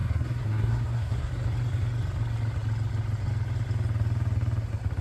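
Mitsubishi Pajero Sport's engine running at low revs as the SUV crawls along a dirt track, a steady, low, evenly pulsing throb.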